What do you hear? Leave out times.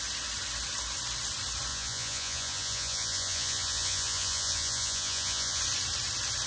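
Bacon sizzling on a hot Blackstone flat-top griddle, a steady frying hiss that grows gradually louder as more strips are laid on.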